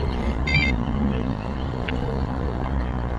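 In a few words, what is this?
birds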